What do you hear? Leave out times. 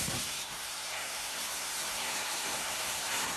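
Twin-torch CNC plasma cutter piercing and cutting holes in steel rectangular tube.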